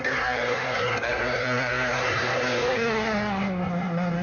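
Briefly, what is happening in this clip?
Jeep Wrangler engine held at high revs while its tyres spin and churn through snow on a climb.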